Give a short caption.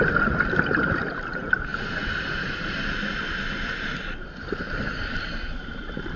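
Underwater scuba breathing through a regulator, heard through the camera housing.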